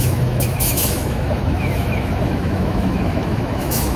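Steady low rumble of street traffic, with brief rustles of a down coat and fur hood brushing the phone's microphone about a quarter second in, around a second in and near the end.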